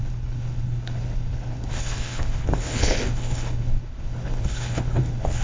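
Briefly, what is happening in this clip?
Soft swishing and scraping from watercolour painting, in several short bursts over a steady low hum: a round brush stroking paint onto cold-press watercolour paper, and the taped painting board being turned on the desk.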